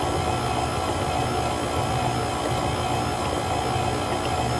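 KitchenAid Classic stand mixer running steadily at one speed with a constant motor whine, its flat beater mixing mashed banana into cheesecake batter in a stainless steel bowl.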